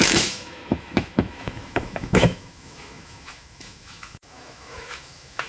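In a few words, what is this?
broom handle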